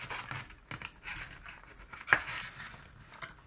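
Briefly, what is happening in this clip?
Small screwdriver scraping and prying at a plastic clip on an RS41 radiosonde's casing.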